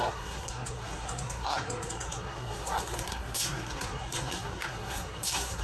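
Sun conures shuffling in a plastic mesh basket: scattered light clicks and scratches of their claws and beaks on the plastic, with a few brief soft calls.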